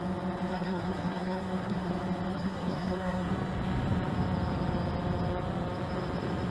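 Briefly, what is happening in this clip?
Hubsan H109S quadcopter's electric motors and propellers running steadily in flight, heard close up through its onboard camera.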